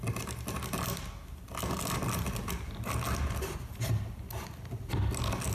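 Geared hand drill boring a twist bit into wood: a scratchy, rasping cutting sound with clicks, swelling and fading about twice a second as the crank turns.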